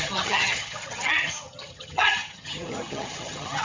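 Men's voices calling out while they wade in muddy floodwater and shift a concrete slab, with water splashing around them. Two short, loud calls stand out, one about a second in and a sharper one about two seconds in.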